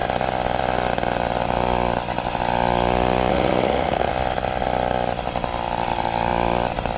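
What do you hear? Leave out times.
80cc two-stroke motorized-bicycle engine running under way, its buzzing pitch rising and falling several times as the throttle is opened and eased off.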